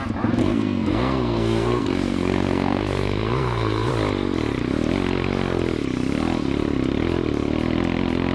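Single-cylinder four-stroke engine of an MRF 140 pit bike, ridden off-road, its pitch rising and falling as the throttle is opened and closed. In the first half it revs up and down several times in quick succession, then holds steadier.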